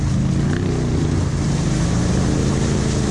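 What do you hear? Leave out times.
V-twin ATV engine heard from the rider's seat, running and revving up and down unevenly as the quad works through deep mud, with clattering and splashing of mud and water.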